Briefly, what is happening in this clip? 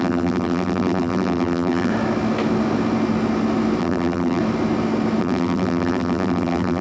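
Air conditioner running with a steady hum and even whoosh.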